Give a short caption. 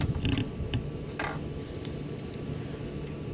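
Metal hardware clinking and rattling as a linear actuator's steel bracket is offered up and bolted to a truck frame by hand, with many sharp clicks.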